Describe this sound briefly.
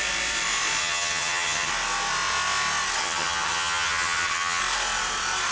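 Electric angle grinder with a cut-off disc cutting through a rusted metal part, too rusty to unbolt. It runs loud and steady under load, its whine wavering and dipping in pitch as the disc bites.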